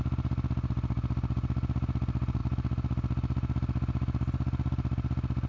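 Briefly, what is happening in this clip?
Kawasaki Vulcan S 650's parallel-twin engine idling steadily through an aftermarket Arrow slip-on exhaust.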